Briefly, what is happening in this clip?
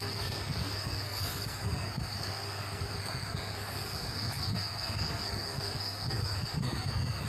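Steady high-pitched insect chirring, with a few scattered knocks and bumps.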